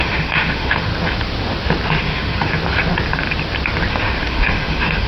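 A cat chewing food from a plate: faint, irregular small clicks of its mouth.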